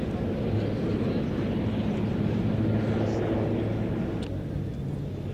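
Marine One, a Sikorsky VH-3D Sea King helicopter, flying away with a steady rotor and turbine drone that grows a little fainter near the end.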